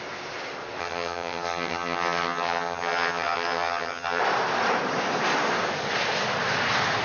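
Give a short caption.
Boeing 737-500's CFM56-3 turbofan engines landing.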